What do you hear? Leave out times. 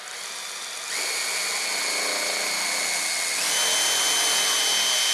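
Cordless drill boring through a fibreglass boat transom with a size 404 bit, enlarging a pilot hole.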